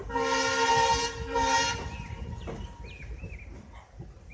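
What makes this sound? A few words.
train horn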